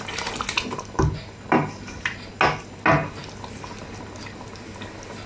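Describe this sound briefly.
Wooden spoon knocking and scraping against a stainless steel pot as chicken curry is stirred.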